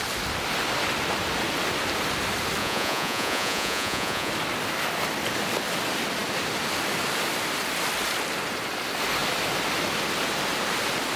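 Small lake surf waves breaking and washing up on a pebble shore, a steady rush of water. Wind buffets the microphone with a low rumble in the last few seconds.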